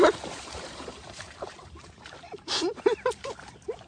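A puppy splashing into the shallow water at a lake's edge, then a quick run of about five short high-pitched voice sounds near the end.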